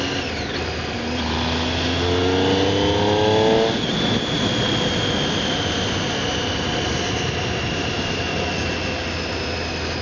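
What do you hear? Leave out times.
Triumph Street Triple 675's three-cylinder engine heard from the saddle while riding. It runs steadily.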